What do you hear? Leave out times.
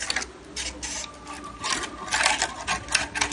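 Honeycomb cooling pad being pressed by hand into an air cooler's plastic frame.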